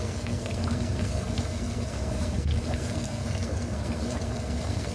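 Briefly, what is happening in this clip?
Pork cutlet deep-frying in a large commercial fryer.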